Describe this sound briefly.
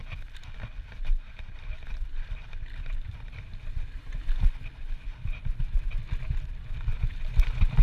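Trek Slash full-suspension mountain bike descending a dirt forest trail at speed: tyres rumbling continuously over the ground, with frequent sharp knocks and rattles as the bike hits bumps and roots.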